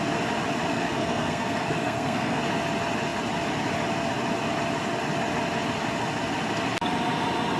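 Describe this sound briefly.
Steady low rumble and hiss like an engine idling nearby.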